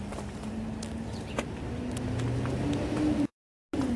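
A vehicle engine running nearby, rising slowly in pitch and growing louder, with scattered footstep clicks. The audio cuts out completely for a moment near the end.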